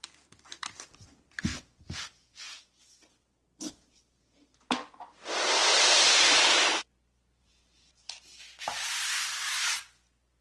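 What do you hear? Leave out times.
Hands pressing and packing kinetic sand into a ring mould: soft, scattered crunching crackles.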